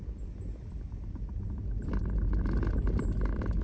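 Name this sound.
vehicle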